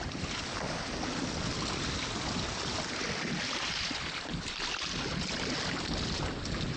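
Steady wind rumble on the microphone, with a few light knocks.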